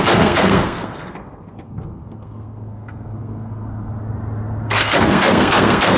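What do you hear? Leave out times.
Mk 38 deck gun's 25 mm M242 Bushmaster chain gun firing on automatic.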